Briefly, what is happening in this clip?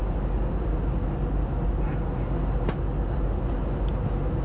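Steady cabin noise of an Airbus A321LR in flight: an even rush of airflow and engine drone.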